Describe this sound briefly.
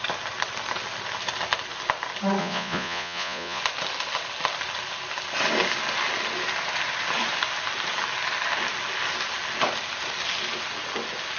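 Green mustard greens and egg sizzling as they stir-fry in a wok, with a spatula scraping and tossing them against the pan and knocking now and then.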